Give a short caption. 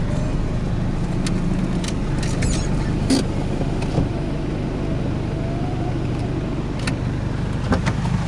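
Vehicle engine running steadily, heard from inside the cabin while driving an off-road track, with scattered knocks and rattles.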